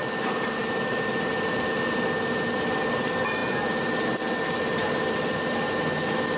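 Steady hum of heavy forging-hammer machinery running between strokes, with a few faint clicks and no hammer blows.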